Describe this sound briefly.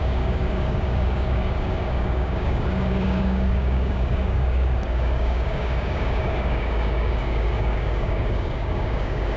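Motorcycle engine running steadily while riding, heard from on board, with wind and road noise. Its pitch rises and falls gently as the speed changes.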